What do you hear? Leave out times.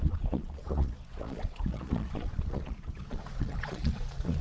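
Wind buffeting the microphone on an open bass boat deck, with scattered knocks and clicks as an angler fights and lands a hooked bass.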